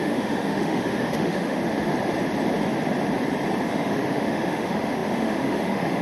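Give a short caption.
River water flowing steadily, an even rushing sound.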